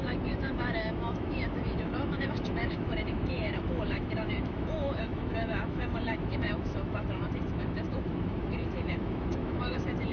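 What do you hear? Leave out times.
Steady engine and road rumble inside a car's cabin.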